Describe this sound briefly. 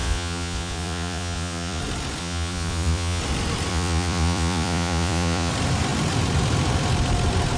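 1996 Toyota Crown S150's inline-six petrol engine idling steadily.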